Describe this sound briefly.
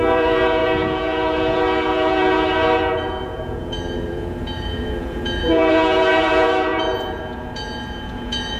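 Alco M420 diesel locomotive sounding its multi-tone air horn in three blasts for a grade crossing.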